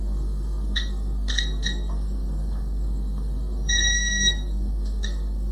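Multimeter continuity beeper: a few brief chirps about a second in as the probes make and break contact, then one steady beep of about half a second near the middle, signalling a continuous connection through the amplifier's phono input connector.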